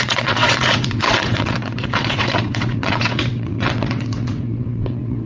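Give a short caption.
Foil wrapper of an Upper Deck hockey card pack crinkling and tearing as it is ripped open and the cards are slid out.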